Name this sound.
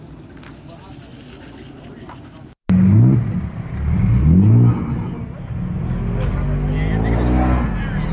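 car engine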